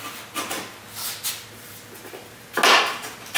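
Low-angle jack plane taking light passes along a mitered wood edge to fine-tune the joint: a few faint, short shaving swishes, the loudest about two and a half seconds in.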